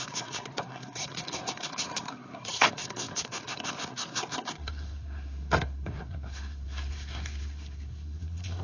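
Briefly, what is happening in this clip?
Quick, uneven clicking of a hand tool turning the lower airbox's mounting bolt into its grommet.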